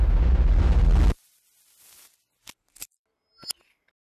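Loud, deep rumbling boom effect that cuts off suddenly about a second in, as the channel logo appears. It is followed by a few faint short clicks.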